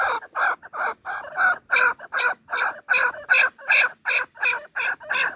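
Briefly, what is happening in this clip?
Chukar partridge calling.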